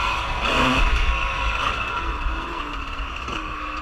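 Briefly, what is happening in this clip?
Dirt bike engine heard from on board while riding, its pitch climbing and dropping again and again as the throttle is opened and closed through the gears.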